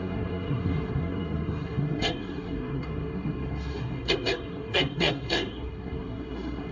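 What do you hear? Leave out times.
Steady road and engine noise of a vehicle driving along a highway.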